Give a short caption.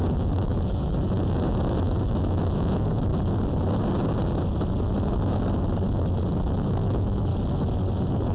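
Blade 350 QX quadcopter's motors and propellers running steadily and loudly, picked up close by the camera it carries, with a constant low hum under a dense rushing noise.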